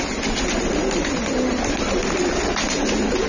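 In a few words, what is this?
pigeon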